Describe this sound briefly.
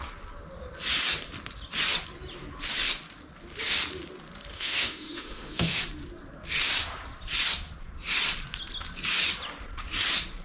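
Hand broom sweeping leaves and debris across brick paving.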